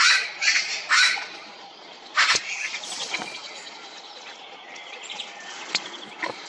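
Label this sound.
songbirds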